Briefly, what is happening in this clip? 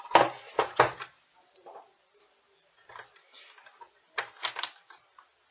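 Hands handling the metal chassis and potentiometer circuit board of a Meteoro Atomic Drive ADR-20 guitar amplifier during repair: scattered small clicks, taps and scrapes.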